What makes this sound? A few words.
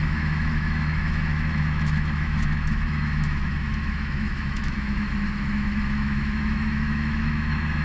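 motorcycle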